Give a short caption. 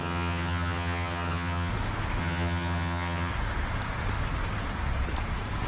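Steady outdoor ambient noise: a low rumble under an even hiss, with no distinct events.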